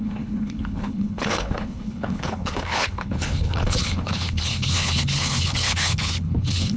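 Hand pump garden sprayer being pumped and sprayed: a run of short scraping strokes, then a denser hissing stretch as the degreaser mists out.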